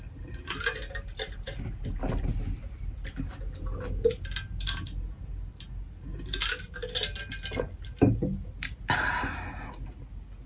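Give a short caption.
A person gulping and swallowing water from a bottle.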